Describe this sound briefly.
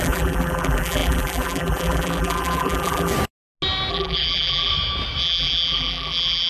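Heavy rain and rushing floodwater as a steady hiss.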